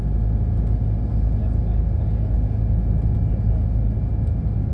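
Ferry engines running steadily under way, a loud, even low drone with a few steady tones through it, heard from inside the passenger cabin.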